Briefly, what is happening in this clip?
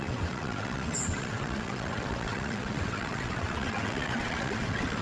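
Steady road and engine noise of a car driving at highway speed, heard from inside its cabin.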